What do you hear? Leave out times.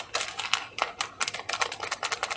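Fountain pen nib scratching on paper while words and loops are written out, faint and in quick runs of short strokes, with a couple of brief pauses.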